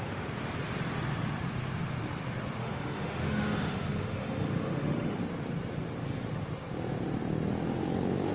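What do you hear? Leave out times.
Road traffic: a tour coach's engine running close by as the coach pulls away, with motorcycles and cars passing near.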